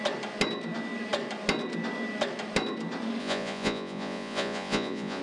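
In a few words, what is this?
pile driver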